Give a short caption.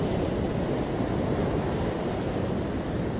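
Ocean surf breaking and washing up a sandy beach among rocks: a continuous wash that swells and eases as the waves come in.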